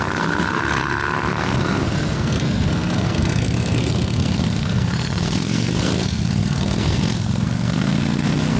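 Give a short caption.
A column of V-twin cruiser and touring motorcycles riding past one after another, engines rumbling continuously and revving up in rising sweeps as each bike pulls away.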